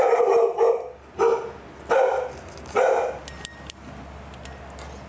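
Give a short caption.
An animal barking.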